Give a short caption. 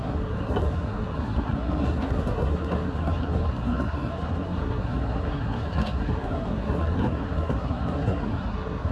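Electric train running steadily along the track, heard from inside the driver's cab: a continuous rumble of wheels on rail with a faint steady whine and occasional light clicks over the rail joints.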